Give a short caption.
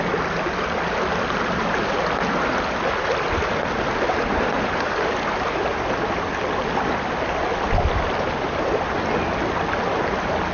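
Small stream's water running with a steady, even rush.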